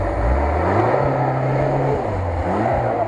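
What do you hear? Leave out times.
Lada Niva's engine revving up and down again and again under heavy load as the car churns forward through a flooded mud rut, its wheels spinning and throwing up mud.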